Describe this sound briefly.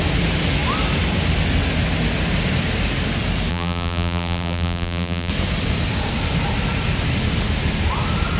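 Steady rain falling on paving, an even hiss with a low rumble underneath.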